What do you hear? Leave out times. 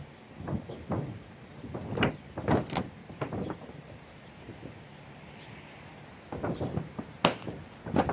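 Scattered, irregular thumps and knocks on a mobile home's roof, in short clusters with quiet gaps between, as a man walks the roof and rolls roof coating along the edges with a long-handled paint roller.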